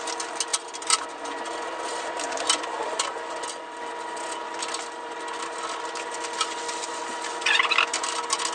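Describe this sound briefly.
Light, irregular clicks and rattles of steel hardware as the bandsaw's steel leg stand is handled and its bolts are fitted during assembly, over a steady hum.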